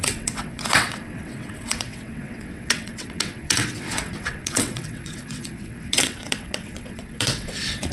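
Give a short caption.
Small precision screwdriver working screws out of a laptop motherboard, with scattered light clicks and taps of the metal tool on screws, the board and the plastic chassis.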